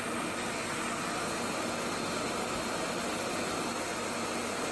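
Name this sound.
hair dryer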